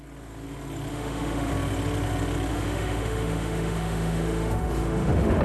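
Mahindra Bolero DI Turbo's diesel engine running as the SUV drives off across wet grass. It gets louder about half a second in, holds steady, and turns rougher near the end.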